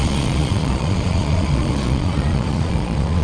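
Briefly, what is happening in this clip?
Steady interior running noise of a Queensland Rail SMU 220 electric suburban train: a low rumble of the carriage on the track.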